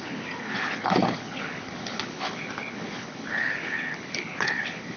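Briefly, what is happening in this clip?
Crows cawing in runs of short repeated calls, with scattered sharp clicks and slaps.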